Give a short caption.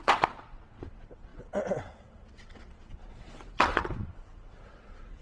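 Wooden euro pallets being handled on paving.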